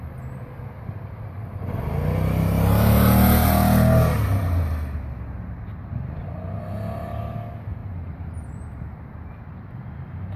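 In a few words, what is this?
motor scooter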